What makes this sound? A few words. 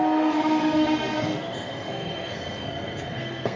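train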